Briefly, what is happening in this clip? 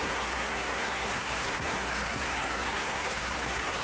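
Large audience applauding steadily, a thick even clapping that does not let up.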